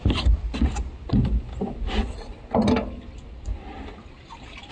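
Footsteps and knocks on wooden dock boards: four short thuds roughly a second apart, the loudest near the middle.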